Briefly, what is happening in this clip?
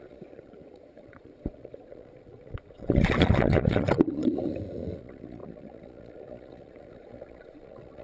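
Scuba diver's own regulator underwater.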